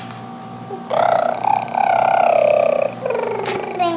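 A toddler singing: one long, wavering high note lasting about two seconds, followed by a shorter falling note. A sharp click comes just after the start and another near the end.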